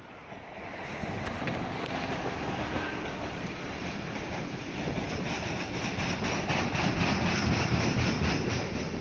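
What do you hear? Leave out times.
Electric freight train passing close by: an electric locomotive hauling a long rake of enclosed car-carrier wagons.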